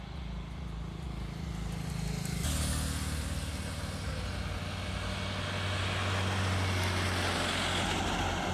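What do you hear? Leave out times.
Road traffic passing on a highway: cars and motorbikes approach, swish past and fade away one after another over a low engine hum.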